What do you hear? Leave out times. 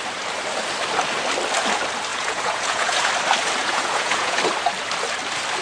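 Gentle lake water lapping and trickling against a boat's hull: a steady wash of small splashes and drips that swells and eases.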